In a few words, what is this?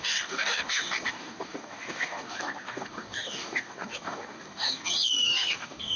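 gull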